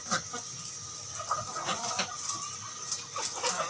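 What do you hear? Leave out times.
A small flock of ayam kampung (Indonesian village chickens) clucking.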